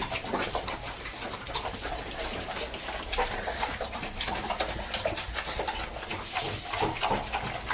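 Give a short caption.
Rottweilers, a German shepherd and a pug eating a wet mash of polenta and ground chicken giblets from bowls: a continuous run of irregular lapping, slurping and chewing clicks.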